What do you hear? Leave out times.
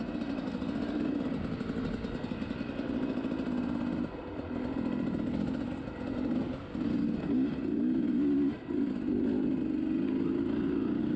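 Two-stroke dirt bike engine under way on rough trail, the throttle opening and closing.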